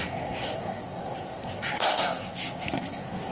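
One sharp hand clap about two seconds in, followed by a few fainter clicks.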